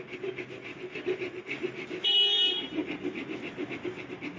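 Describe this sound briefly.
Hand file rasping back and forth over a TVS motorcycle's plastic headlight lens, grinding out its scratches, in quick repeated strokes.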